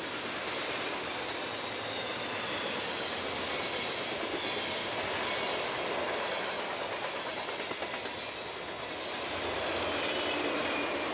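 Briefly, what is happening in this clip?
Freight cars, mostly tank cars, rolling past close by: a continuous rumble and rattle of steel wheels over the rail joints.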